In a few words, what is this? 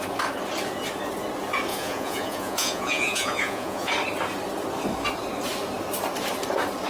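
sandpaper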